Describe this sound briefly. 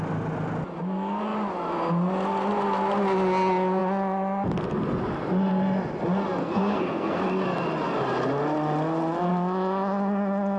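Skoda Felicia Kit Car rally engine revving hard under acceleration, its pitch climbing through each gear and dropping sharply at every shift, over several runs.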